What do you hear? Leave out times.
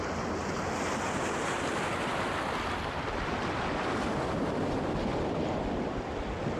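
Sea waves breaking and washing up the shore.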